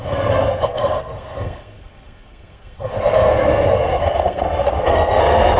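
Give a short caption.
A snorkeler breathing through a snorkel, with water sounds, as picked up by a camera in the water.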